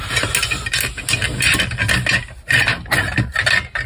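Irregular clicks, knocks and short scrapes of 3D-printed plastic blaster parts and metal rods being handled and slid together during assembly.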